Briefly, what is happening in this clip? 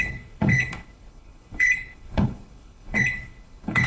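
Toy microwave keypad beeping as its buttons are pressed: five short, high beeps at uneven spacing.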